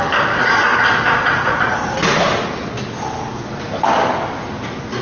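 Heavily loaded hack squat machine being worked through reps: the sled knocks and clanks on its rails, with two sharp metal knocks about two seconds in and again about four seconds in.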